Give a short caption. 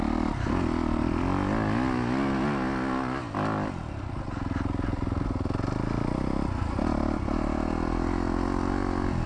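2021 Yamaha YZ250FX dirt bike's single-cylinder four-stroke engine running under a rider on a trail.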